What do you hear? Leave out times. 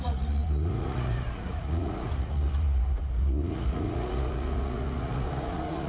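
Lada Niva engine revving hard while driving through water, with water splashing around the wheels.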